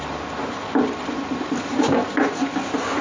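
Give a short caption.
Scattered light clicks, scrapes and rattles as a metal equipment casing and its small screws are handled and fitted by hand.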